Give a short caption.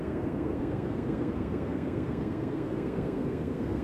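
Steady, unbroken roar of ocean surf, low in pitch and even in loudness.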